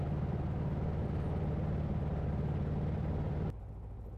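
Light airplane's piston engine running at run-up power during the magneto check, sputtering and running rough from a failed spark plug. About three and a half seconds in, the sound drops suddenly to a quieter, steady engine hum.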